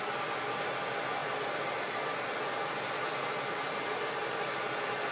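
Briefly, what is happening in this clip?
CamVac CGV336-4 dust extractor running on both motors, a steady rush of air drawn through its 2.5-inch posable hose, with a faint steady motor whine.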